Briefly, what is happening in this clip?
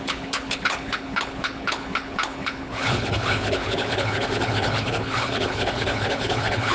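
Adept SCARA robot arm running through its movements, its motors giving a steady mechanical hum and whine that shifts as the arm starts and stops.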